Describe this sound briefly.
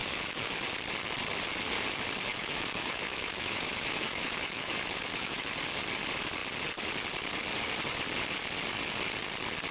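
Brothers Pyrotechnics Payback 500-gram firework fountain burning: a loud, steady hissing spray of sparks with dense crackling throughout.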